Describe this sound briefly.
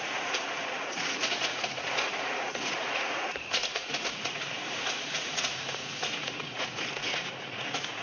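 Recording of fireworks played back from a smartphone into a lectern microphone: dense, continuous crackling and popping of firecrackers.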